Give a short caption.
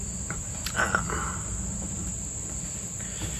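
Steady high-pitched chorus of insects.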